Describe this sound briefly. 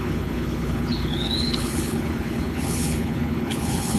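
Steady low engine hum.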